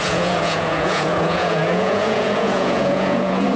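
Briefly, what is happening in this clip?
Super 1600 rallycross cars' engines running hard around the circuit, their pitch rising and falling as the drivers rev, lift and change gear.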